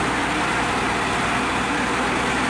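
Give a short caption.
Mount Washington Cog Railway diesel locomotive's engine running steadily, a low, even drone.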